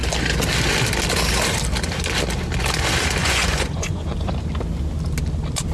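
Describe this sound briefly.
Close-up eating sounds: chewing and crunching food, with crinkling of a paper fast-food wrapper and a few sharp clicks, over a low steady hum.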